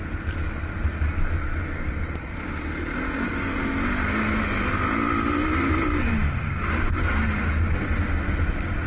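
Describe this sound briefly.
Stock Honda TRX450R quad's single-cylinder four-stroke engine running under way, its pitch climbing and dropping again and again as it is revved through the gears.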